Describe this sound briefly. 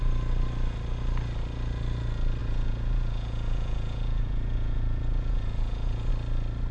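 ATV engine running steadily while riding along a dirt trail.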